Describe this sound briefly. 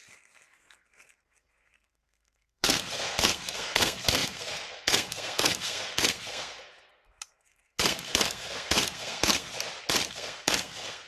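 Sako RK95 civilian model in 7.62×39 firing semi-automatic.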